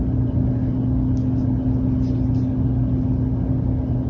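Steady low background hum with a faint, thin steady tone above it.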